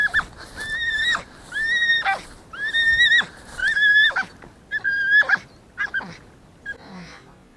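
Jagdterrier hunting dog whining, a run of about six high whines roughly one a second, each ending in a drop in pitch, dying away near the end.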